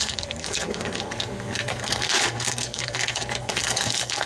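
A baseball card pack being torn open and its wrapper and cards handled: a quick run of small crackles and clicks, with a longer rustle about two seconds in.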